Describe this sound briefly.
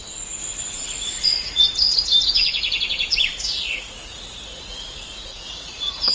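Several wild birds chirping and calling in quick series of short high notes, some sliding downward, over a faint steady outdoor hiss.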